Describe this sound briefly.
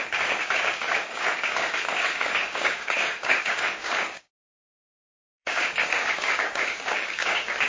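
Audience applauding: a steady, dense patter of many hands clapping.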